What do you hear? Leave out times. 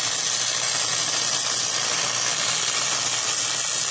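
Stick welding on steel.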